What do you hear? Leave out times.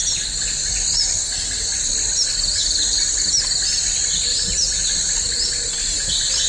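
Several birds calling over a steady high-pitched insect drone.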